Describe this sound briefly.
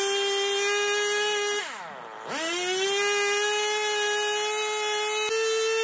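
Echo CS3000 chainsaw's two-stroke engine running at high revs, driving a drill attachment as the bit bores into steel plate.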